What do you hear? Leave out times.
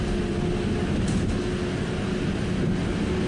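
Inside a moving city bus: a steady engine hum and tyre and road noise from the rain-wet street.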